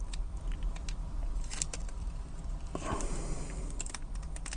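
Masking tape being peeled off a small plastic model and crumpled between the fingers: scattered small crackles and clicks, with a longer peeling rasp about three seconds in, over a steady low hum.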